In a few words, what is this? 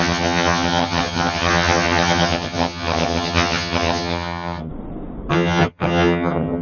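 firecrackers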